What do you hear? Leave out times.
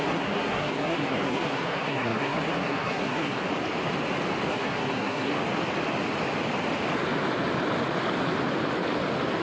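Stream water rushing steadily over rocks.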